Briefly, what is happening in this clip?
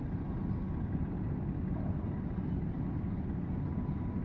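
Steady low rumble with a faint steady hum from a moored ferry's diesel engines running at berth.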